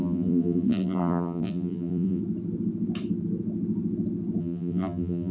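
Bonsai pruning scissors snipping twigs on an anting putri (Wrightia religiosa) tree: three sharp snips in the first three seconds and a fainter one near the end. A steady low background hum sits under them.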